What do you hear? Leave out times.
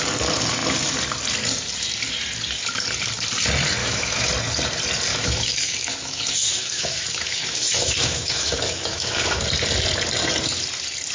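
Tap water running steadily into a plastic bowl of potatoes and aubergines in a steel sink, splashing as the vegetables are washed by hand.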